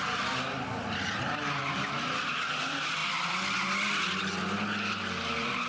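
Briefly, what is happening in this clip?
Drifting cars, the SR20-engined Mk2 Ford Escort among them: the engine revs keep rising and falling over steady tyre squeal as the cars slide round on the tarmac.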